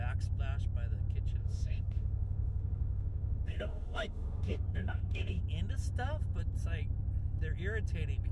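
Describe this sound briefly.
Steady low rumble of road and engine noise inside a moving car's cabin, with a man talking over it.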